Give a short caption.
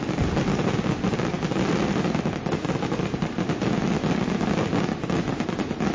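Daytime aerial fireworks barrage: rapid, overlapping bangs of shells bursting overhead, running together into a continuous crackling din.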